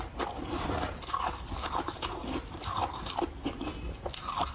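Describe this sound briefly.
Close-up crunching of shaved ice, chewed mouthful after mouthful and scooped from a tray with a spoon: a dense, unbroken run of crisp crackles and scrapes.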